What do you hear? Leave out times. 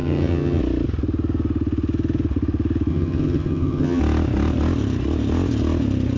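Yamaha Raptor 700 quad's single-cylinder four-stroke engine running steadily as it is ridden over dirt. The revs rise and fall with the throttle, with several sharper surges along the way.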